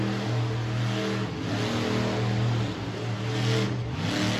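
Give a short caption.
Monster truck engine revving hard and continuously while the truck spins donuts, its pitch rising and falling with the throttle.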